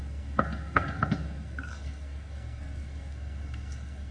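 A metal fork clinks and scrapes against a ceramic bowl several times, about half a second to one and a half seconds in, over a steady low hum.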